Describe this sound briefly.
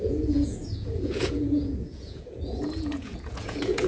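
Domestic pigeons cooing.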